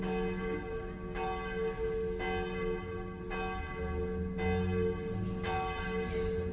hilden, mittelstrasse, st. johannes kirche
läuten zum abendgebet, zunächst aufgenommen in der kirche dann gang zum ausagng und aussenaufnahme
soundmap nrw:
topographic field recordings, social ambiences